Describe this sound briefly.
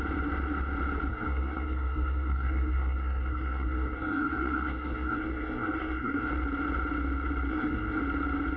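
Harley-Davidson Heritage Softail Classic's air-cooled Twin Cam 96 V-twin engine running steadily at a cruise, with no marked revving or gear changes.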